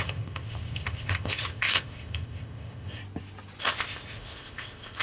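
Sheet of printer paper rustling and crackling as hands fold it and press the crease flat, in short scattered bursts with a few sharper crinkles.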